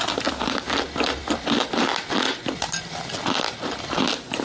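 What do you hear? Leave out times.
Close-up bites into dry, powdery, crumbly blocks shaped like cookies, the mouthful crackling and crunching.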